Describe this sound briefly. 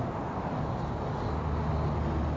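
Steady vehicle rumble and traffic-like outdoor noise, with a few light clicks.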